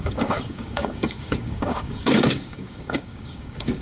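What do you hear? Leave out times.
Plastic windshield cowl trim being handled and worked loose by hand: a series of light clicks and knocks.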